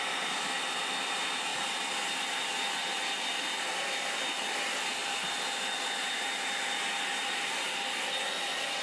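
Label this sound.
hair dryer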